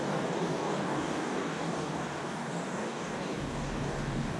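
Seawater lapping and sloshing close to a drifting boat, with wind noise on the microphone. A low wind rumble comes in about three and a half seconds in.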